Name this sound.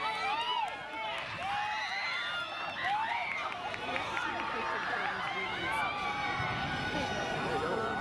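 starting gun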